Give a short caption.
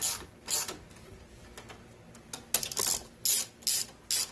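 Socket ratchet on an extension tightening a hood latch bolt, its pawl clicking in short bursts as the handle is swung back and forth.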